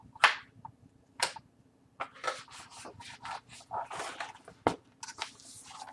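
Pages of a hardcover picture book being turned and handled: soft paper rustling with a few sharp taps, the clearest about a half, one and a half and four and a half seconds in.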